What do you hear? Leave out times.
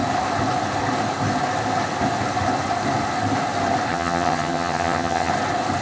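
Siemens Siwamat 285 front-loading washing machine tumbling sudsy laundry in its drum, the motor running with a steady hum and the water and foam sloshing.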